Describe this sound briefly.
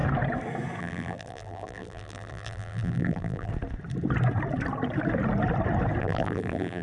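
Underwater.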